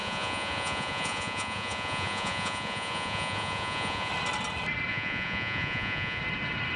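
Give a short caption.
Tractor pulling a potato planter, running steadily.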